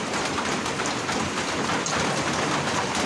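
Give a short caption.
A steady patter of noise with many small scattered clicks.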